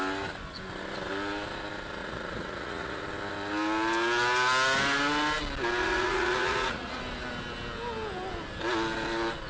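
Kawasaki Ninja 150 SS two-stroke single-cylinder engine under hard acceleration. Its pitch climbs and drops sharply several times as it shifts up through the gears. The longest and loudest pull comes about three and a half seconds in, then the engine eases off and falls in pitch near the end.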